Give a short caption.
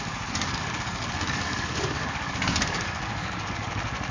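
Small engine of a Snowdog tracked sled running steadily, with a few sharp knocks and clatters over it.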